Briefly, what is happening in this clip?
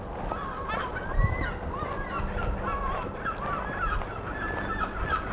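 Geese honking: many short, overlapping calls throughout, fairly faint.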